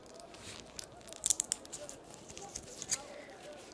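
A tablet being pressed out of a plastic blister pack by gloved fingers: a run of sharp crinkles and crackles of plastic and foil, the loudest about one and a half seconds in and another near three seconds.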